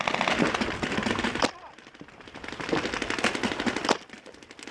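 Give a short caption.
Paintball markers firing.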